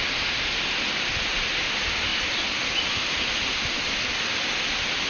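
Steady rushing of open water in a treatment-plant clarifier tank, with wind buffeting the phone's microphone in irregular low thumps.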